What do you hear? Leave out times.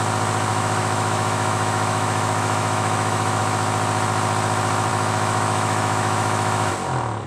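Microwave oven cooling fan running on its motor, a strong electrical hum with the rush of air from the plastic blade.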